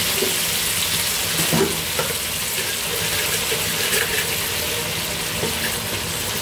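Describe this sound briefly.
Pork and tomato wedges sizzling and bubbling in a nonstick frying pan, a steady hiss with a few short utensil knocks.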